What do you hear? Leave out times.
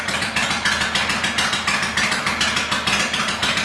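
1995 Kawasaki Vulcan 800's V-twin engine idling steadily through aftermarket exhaust pipes, a fast, even pulsing exhaust note.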